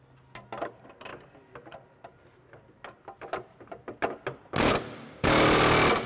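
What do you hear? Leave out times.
Scattered clicks and knocks of hand tools on the engine's fan and shroud.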